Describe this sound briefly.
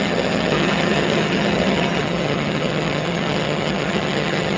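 Kawasaki engine and pusher propeller of an ultralight trike running steadily in flight, with wind rushing over the airframe; the engine note steps slightly up and down a few times.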